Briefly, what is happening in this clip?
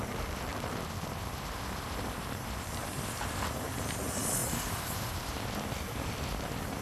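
Steady rumble of a vehicle moving through city traffic, with wind buffeting the microphone.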